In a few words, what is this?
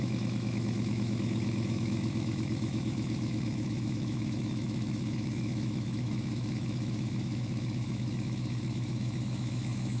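V8 engine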